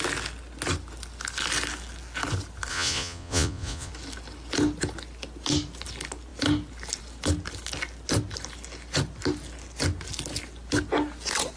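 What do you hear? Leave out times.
Thick green slime being poked, pressed and stretched by hand, giving many sharp crackling pops in quick succession.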